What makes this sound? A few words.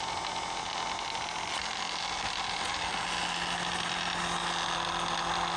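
desk fan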